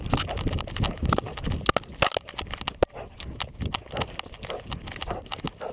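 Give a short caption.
A collar-mounted camera jolting and rubbing against a Labrador's fur as the dog moves through snow, with a rapid, uneven run of knocks and thuds from its gait.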